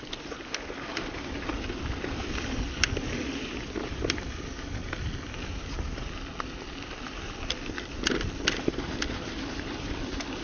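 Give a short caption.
Mountain bike rolling over a dry, rocky dirt trail: a steady rumble of tyres on dirt with frequent sharp clicks, knocks and rattles from the bike as it goes over rocks and bumps.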